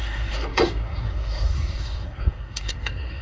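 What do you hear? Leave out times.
Metal hand tools (feeler gauge, screwdriver and spanner) clicking and knocking a few times against the valve rocker arms and adjusters while the valve clearance is set.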